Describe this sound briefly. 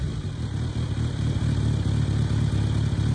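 Kawasaki Z900RS Cafe's inline-four engine running through an aftermarket Over Racing GP-Performance exhaust.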